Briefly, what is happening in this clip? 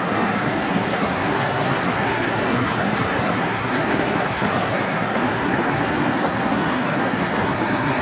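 Snowmelt creek rushing and splashing over rocks and small cascades, a steady, even rush of water.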